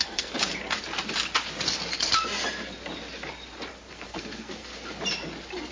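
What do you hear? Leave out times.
Irregular rustling and light patter, with a few short bird chirps.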